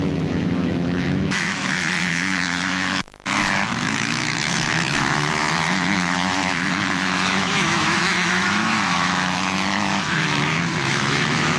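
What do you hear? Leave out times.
Motocross bike engines running and revving, their pitch wavering up and down as the bikes ride off across the field.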